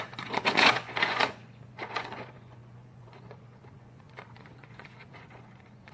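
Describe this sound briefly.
Scraping and rustling of someone handling gear close to the microphone.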